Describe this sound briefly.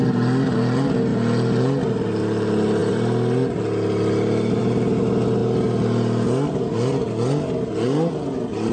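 Turbocharged 2JZ straight-six in a Lexus SC coupe running loud, its pitch dipping and climbing again and again as it is revved.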